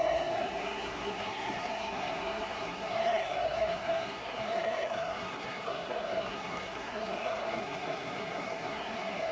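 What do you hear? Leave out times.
Voith DIWA 864.3 automatic gearbox of a 2007 MAN Lion's Classic CNG city bus, heard from inside the passenger cabin: a steady high tone that dips a little in pitch and climbs again, over the MAN E2876 gas engine.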